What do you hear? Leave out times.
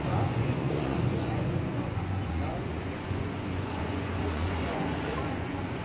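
Roadside street ambience: steady road-traffic noise with a low engine rumble and faint voices in the background.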